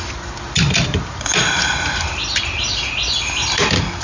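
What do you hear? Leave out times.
Four faint, scattered light clicks and taps as the GFCI outlet and metal cover plate are handled on the metal junction box, with faint birdsong chirping in the background.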